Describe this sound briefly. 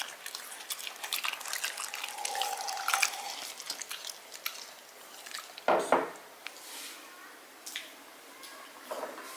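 A dog chewing and smacking on small pieces of food taken from a hand: a steady run of small wet clicks.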